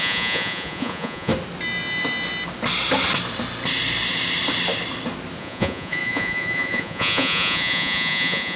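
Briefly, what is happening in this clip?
Orbitform hot upset forming machine cycling on a tungsten part.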